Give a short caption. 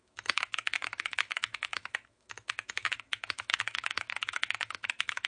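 Fast continuous typing on a JRIS65 custom mechanical keyboard with TECSEE Neapolitan linear switches, PBTFans RIM PBT keycaps and a brass plate, fully dampened with the kit's foams and tape.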